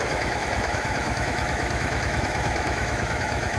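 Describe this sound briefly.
Mini tractor's engine running steadily as the tractor drives along the crop rows pulling a spray boom.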